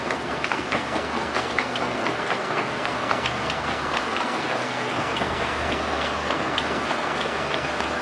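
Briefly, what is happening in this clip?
Steady noisy rumble of a standing KTM Intercity train idling at an underground platform, with a low hum under it and scattered short, high clicks.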